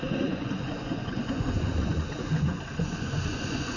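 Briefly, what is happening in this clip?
Boat engine and propeller heard underwater.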